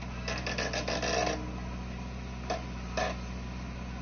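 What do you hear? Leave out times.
Heavy diesel engine running steadily, with scraping and knocking as a JCB 3DX backhoe bucket digs into stony soil.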